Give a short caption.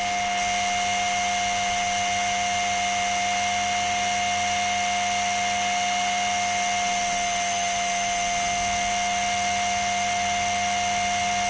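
Blade 300 X electric RC helicopter's motor, drivetrain and rotor blades, heard from a camera mounted on the airframe: a loud, steady whine made of several high tones over a mechanical hum, holding a constant pitch in flight.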